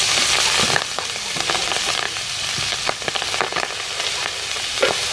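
Clam meat sizzling as it hits hot soybean oil in a frying pan, then stirred with a metal spatula that clicks and scrapes against the pan. The sizzle is loudest for about the first second, then quieter under many sharp spatula clicks.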